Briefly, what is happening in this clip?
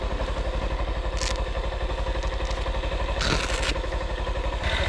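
A vehicle engine running steadily at low revs.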